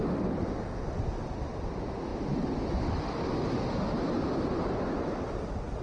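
Sea surf breaking and washing around close to the microphone, a loud continuous rush of churning water, with a low rumble of wind on the microphone.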